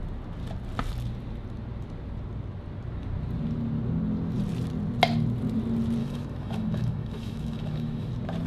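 Metal spatula spreading chocolate spread over a crepe, soft squishing scrapes, over a steady low hum. A sharp click comes about five seconds in.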